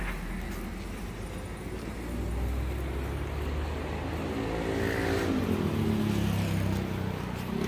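A motor vehicle's engine running loud and close, with a low rumble that starts a fraction of half a second in; its pitch dips about two-thirds of the way through, then climbs again near the end as it revs.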